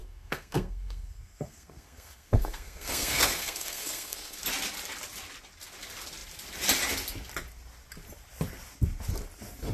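A shower curtain slid along its rod, its rings scraping in two rustling sweeps, about two and a half seconds in and again about six and a half seconds in. Scattered knocks and footsteps, with one sharp knock just before the first sweep.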